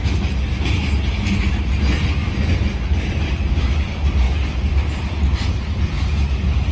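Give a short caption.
Freight cars of a mixed freight train rolling past close by.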